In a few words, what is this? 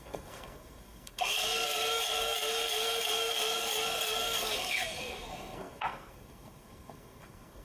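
power tool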